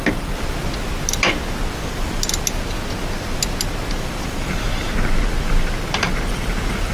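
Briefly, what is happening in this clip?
Scattered clicks and ticks of a hand ratchet with an extension, worked by hand to tighten a coil-on-plug hold-down bolt.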